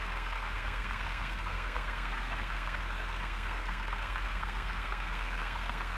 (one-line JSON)
{"title": "Weißwasser, Germany - Water pump 9", "date": "2016-10-18 17:10:00", "description": "Water needs to be constantly pumped from the ground around the mine area to prevent flooding. Along this road there is a pump every 100 meters or so.", "latitude": "51.49", "longitude": "14.61", "altitude": "169", "timezone": "Europe/Berlin"}